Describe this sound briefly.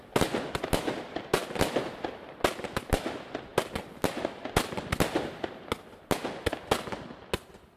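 Weco (Helios) 'Swords of Fire' 62-shot consumer firework battery with shells up to 25 mm calibre firing.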